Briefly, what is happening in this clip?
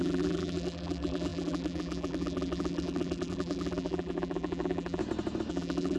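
Suzuki LT500 ATV engine running steadily under way on a gravel road.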